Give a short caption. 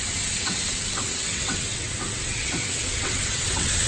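Steady high hiss of compressed air around a pneumatic corner-connector screw assembly machine.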